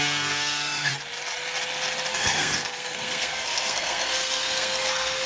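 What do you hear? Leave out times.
Angle grinder running with its disc pressed against a rusted steel car fender, grinding rust and paint down to bare metal.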